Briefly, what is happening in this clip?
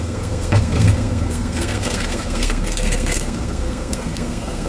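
A few light clicks and taps of kitchen utensils and containers being handled, over a steady low hum.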